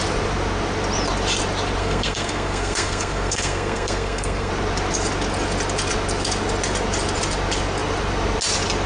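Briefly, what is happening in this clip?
Small plastic clicks, scrapes and taps as the handle casing of a FeiyuTech AK2000C gimbal is pried apart with a metal pick and its cover and switch board are set down on a tabletop.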